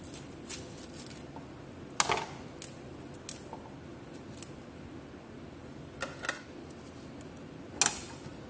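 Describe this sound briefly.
Raw cauliflower being broken apart by hand into florets.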